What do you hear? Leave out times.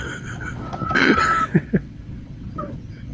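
Kick-start attempts on an early-2000s Kawasaki KX250 two-stroke dirt bike that will not fire.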